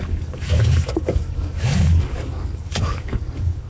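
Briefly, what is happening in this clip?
Nylon ratchet-strap webbing being pulled out of the spindle of an opened ratchet buckle, with a few light clicks and rattles from the metal ratchet mechanism and soft low handling noise.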